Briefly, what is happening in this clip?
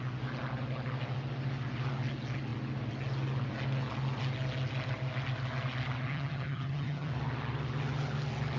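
Rolls-Royce Merlin V12 engines of Supermarine Spitfires flying low past as a steady deep propeller-engine drone.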